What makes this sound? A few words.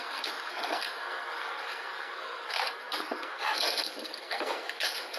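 animal cage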